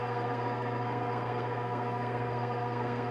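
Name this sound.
electric motor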